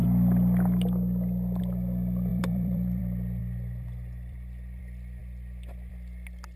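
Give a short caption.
Aquaponics fish tank heard from underwater: a steady low machine hum from the tank's pump and aerator.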